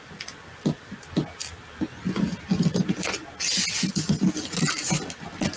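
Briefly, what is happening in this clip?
Paper being handled and pressed onto a freshly glued page.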